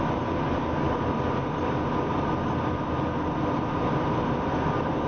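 Tugboat's diesel engines running steadily while it tows a container ship on a taut line: a dense, even low rumble with a steady hum over it.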